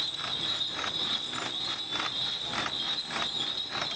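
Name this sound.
palanquin poles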